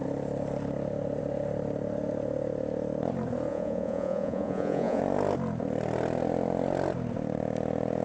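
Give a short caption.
Motorcycle engine idling at a stop.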